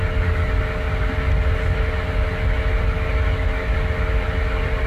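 Steady background room tone: a low rumble with a faint constant hum and hiss, with no distinct sounds.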